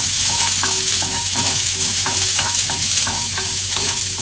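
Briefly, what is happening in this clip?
Sliced onions sizzling in oil in a frying pan, with a steady hiss, while a wooden spatula stirs them, scraping and tapping against the pan in many short clicks.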